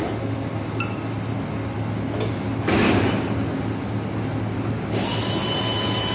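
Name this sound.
machine hum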